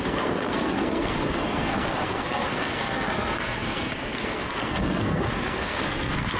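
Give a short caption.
Wind rushing over the microphone during a fast run down a ski slope, with the hiss and scrape of edges carving packed snow.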